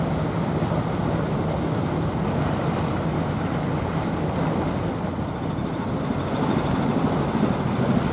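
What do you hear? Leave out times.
Passing general cargo ship's diesel engine humming low and steady, over water rushing along the hull and wind on the microphone.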